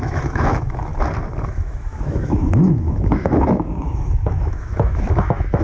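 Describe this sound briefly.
Paintball markers firing rapid strings of shots.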